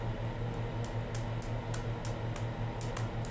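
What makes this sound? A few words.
computer clicks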